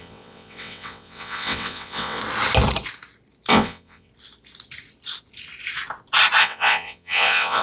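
Large kitchen knife cutting through the crusty baked top of an apple cake: crunching and tearing in irregular bursts, with a sharp knock, the loudest sound, just under four seconds in.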